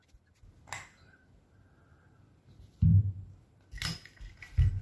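Metal parts of a disassembled PCP air rifle being handled as the plenum tube comes off the action's threads: a light click about half a second in, then three short dull knocks as the parts are set down on a foam mat.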